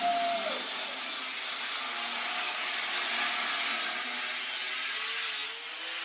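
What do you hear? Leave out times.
Handheld angle grinder cutting through steel square tubing.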